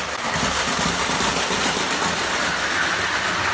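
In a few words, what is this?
toy train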